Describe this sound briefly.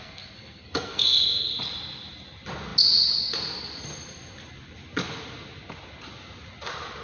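Basketball bouncing on a hardwood gym floor: about eight irregularly spaced bangs, each ringing out in the large hall's echo.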